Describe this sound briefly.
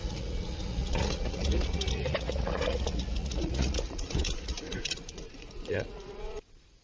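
Golf cart running.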